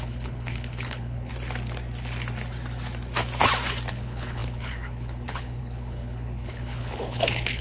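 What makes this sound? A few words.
plastic packaging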